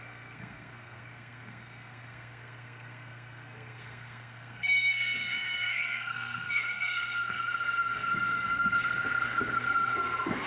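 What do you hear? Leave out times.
R179 subway train standing at the platform with a steady low hum.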